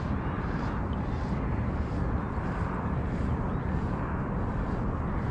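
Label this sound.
ambient noise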